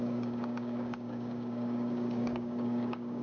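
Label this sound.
electric drill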